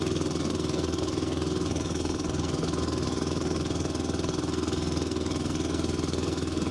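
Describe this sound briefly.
The engine of an outrigger motorboat running steadily under way, at one even pitch without revving.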